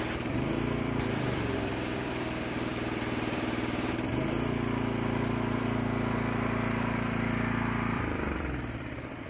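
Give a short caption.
Gas-engine pressure washer with a triplex plunger pump running under load as the spray gun trigger is squeezed and released several times: the spray hisses in spells and the engine pitch dips each time the load changes. While spraying the pump rattles from cavitation, a sign it is starved of water because the supply tap is not fully open.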